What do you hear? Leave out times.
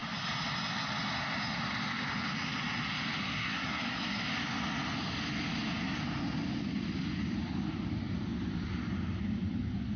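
Business jet engines roaring loudly on the runway.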